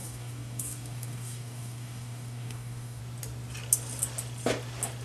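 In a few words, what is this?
pull chain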